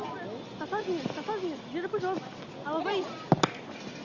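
Footballers' voices calling out across the pitch, picked up by the field microphone, with one sharp thump about three and a half seconds in.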